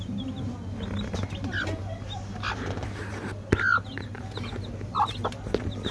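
Domestic chicks peeping in many short, high cheeps while the brooding hen clucks a few times, louder and lower, over a steady low hum.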